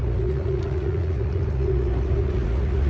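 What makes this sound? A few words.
boat engine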